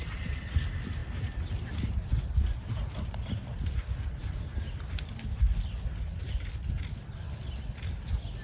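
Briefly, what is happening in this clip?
Hoofbeats of a ridden horse moving over a sand arena: a steady run of soft strikes over a low rumble.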